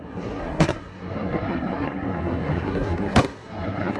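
Fireworks display: two sharp, loud shell bursts about two and a half seconds apart, over a steady background of voices.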